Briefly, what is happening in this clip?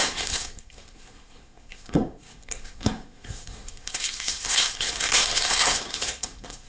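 Foil wrappers of Panini Prizm basketball card packs crinkling and tearing as they are handled and ripped open, in two stretches of rustling with a few light clicks between them.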